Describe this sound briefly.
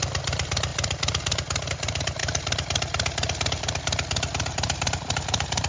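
Harley-Davidson Dyna Wide Glide's air-cooled V-twin idling steadily, a fast, even, low pulsing.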